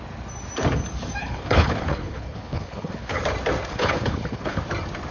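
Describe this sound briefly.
Mack LE front-loader garbage truck with a Curotto-Can cart arm emptying curbside carts: repeated knocks and clatters of carts being grabbed, dumped and set down over the diesel engine.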